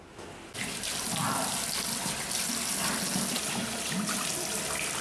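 Water running from a push-button washbasin tap into a sink. It starts about half a second in and runs steadily.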